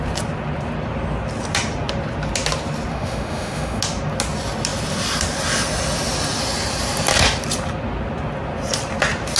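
Thin plastic protective film crinkling and crackling as it is peeled off the aluminium back of an iPad, with scattered sharp clicks and louder crackles about seven and a half and nine and a half seconds in.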